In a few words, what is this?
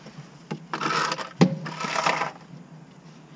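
power drill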